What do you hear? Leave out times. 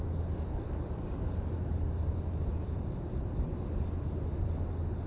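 Steady low rumble of riverside ambience, with a continuous high-pitched insect chorus above it.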